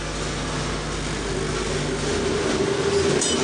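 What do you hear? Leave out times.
An elevator car travelling in its shaft.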